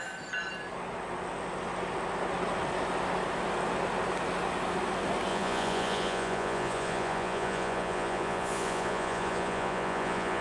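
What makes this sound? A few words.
train wheels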